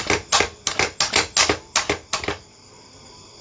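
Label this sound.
ratchet wrench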